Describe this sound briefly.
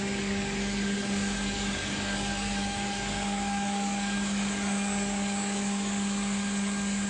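Industrial edge banding machine running: its motors and dust extraction make a steady hum with one strong low tone over a constant rushing noise.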